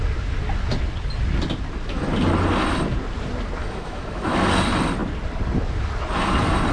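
Wind buffeting the microphone aboard a sailboat under way, over a steady low rumble, with three swells of rushing water about two seconds apart.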